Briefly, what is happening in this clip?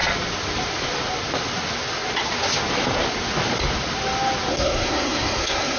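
Shovels digging into dry, stony ground: irregular sharp clinks of metal blades striking dirt and rock.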